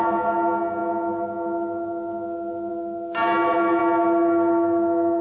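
A deep bell struck twice, about four seconds apart, each stroke ringing on with several steady tones and slowly fading.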